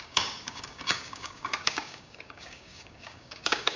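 Small Phillips screwdriver turning screws into the plastic back of a Dyson V11 cordless vacuum's cyclone assembly, with the vacuum body handled: irregular light clicks and scrapes of metal on plastic, several close together near the end.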